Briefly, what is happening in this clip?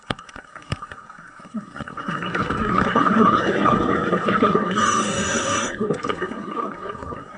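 Scuba diver breathing through a regulator underwater: stretches of bubbling as exhaled air escapes, alternating with short high hisses of inhalation, about three breaths in all.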